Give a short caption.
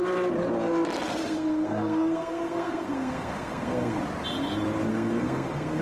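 Lamborghini Sián FKP 37's naturally aspirated V12 accelerating hard in a series of pulls, its pitch climbing steeply through the revs and dropping sharply at each upshift.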